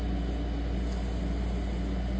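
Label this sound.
rumble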